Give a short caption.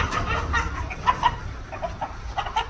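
Desi rooster squawking and clucking as it is grabbed and held by hand.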